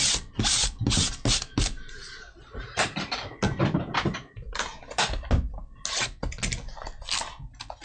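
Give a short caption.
Hands handling a sealed cardboard hobby box of hockey cards and crinkling and tearing its plastic shrink wrap: a dense run of irregular sharp crackles and rustles.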